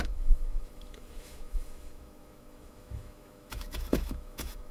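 Small clicks and taps from handling a circuit board and soldering tools on a workbench, with a cluster of sharper clicks near the end.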